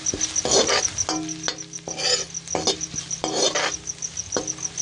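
Masala of onion and spice powders frying in oil, stirred in the pan: a series of scraping and knocking strokes of the utensil against the pan. A cricket chirps steadily in the background, about five pulses a second.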